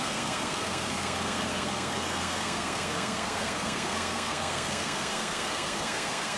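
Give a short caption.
F-35B jet engine and lift fan in a hover: a loud, steady jet noise.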